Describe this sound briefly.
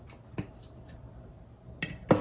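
Kitchen things being handled on a counter: a few light clicks and a single knock.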